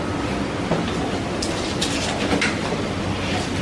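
A steady low rumble, with a short hiss from a hand trigger spray bottle near the end.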